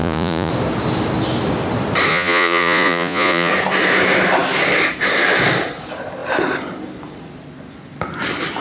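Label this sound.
crying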